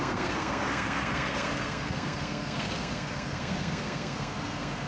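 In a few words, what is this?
road traffic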